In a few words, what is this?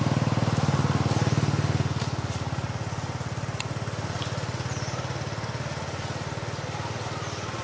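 vehicle engine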